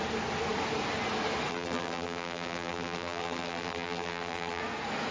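Automatic industrial machine running: a steady whirring hum with a faint steady tone through it.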